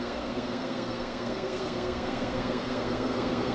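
Refrigeration evaporator unit's fans running: a steady whir of moving air with a low, even electric motor hum.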